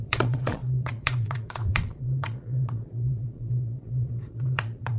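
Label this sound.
radio buttons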